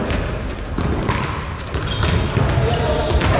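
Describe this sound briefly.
Volleyballs being hit and bouncing on a sports-hall floor, many sharp thumps at irregular intervals, with indistinct chatter of young players throughout.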